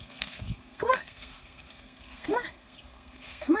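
Small grey terrier-mix dog giving three short, high whining yelps in excited play, tugging at and chasing a flying-disc toy.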